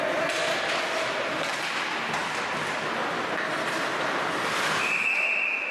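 Ice hockey rink sounds: skates scraping and sticks and puck clacking over a steady arena hiss. About four and a half seconds in, a referee's whistle blows one steady note for about a second, stopping play.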